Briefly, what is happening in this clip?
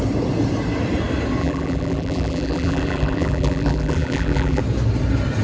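Double-stack intermodal freight cars of a Norfolk Southern train rolling steadily past. Loud, continuous rumble of steel wheels on rail, with scattered clicks from the wheels over the rail joints.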